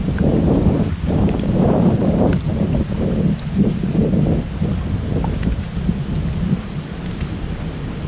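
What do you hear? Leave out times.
Wind buffeting the camera microphone: an uneven rumble that gusts louder and softer, with a few faint ticks.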